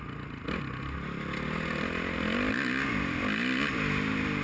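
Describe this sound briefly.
Honda CRF450R dirt bike's single-cylinder four-stroke engine running under way, its pitch rising and falling with throttle and gear changes.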